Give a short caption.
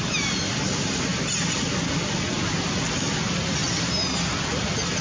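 Baby long-tailed macaque giving short, high-pitched squeaks that fall in pitch, about eight of them at irregular intervals, over a steady low rumble.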